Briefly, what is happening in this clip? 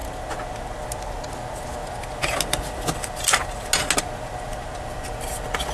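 Small plastic clicks and snaps as the display frame is unclipped from a Fluke 88 multimeter's plastic LCD holder.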